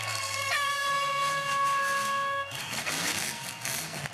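An air horn sounds one long held blast, rising in pitch about a second in and cutting off near the three-second mark, over demolition derby car engines revving in the arena.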